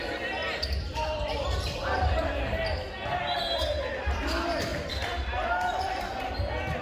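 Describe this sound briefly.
Indoor volleyball rally sounds in an echoing gym: the ball being struck and thudding, with players' and spectators' voices shouting and calling throughout.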